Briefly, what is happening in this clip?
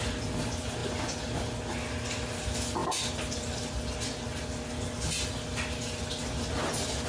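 A few light clicks and knocks of PVC pipe and a 45-degree fitting being handled and fitted.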